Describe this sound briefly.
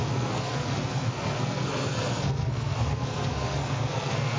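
Simulated tropical rainstorm in an indoor jungle enclosure: a steady rush of water falling and spraying onto foliage and a pool, over a constant low rumble.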